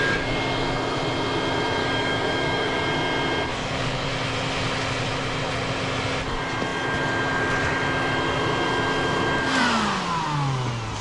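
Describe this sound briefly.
Shop vacuum rigged as a bee vacuum, running steadily with a whine while it sucks honeybees off the wood through its hose; the pitch shifts slightly a few times as the load on the hose changes.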